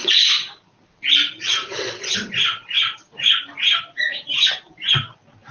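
A bird chirping over and over in short, high-pitched calls, about three a second, loudest at the very start and thinning out near the end.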